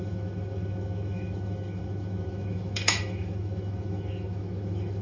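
Steady low electrical hum, with one sharp click about two and a half seconds in.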